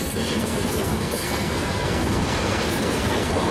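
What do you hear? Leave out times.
Bessemer and Lake Erie steel ore hopper cars rolling steadily past at close range: a continuous loud rumble and clatter of wheels on the rails.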